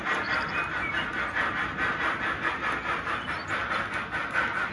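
HO-scale model freight wagons rolling along the track: a steady metallic rattle of small wheels on the rails, with rapid clicking and a gently pulsing level.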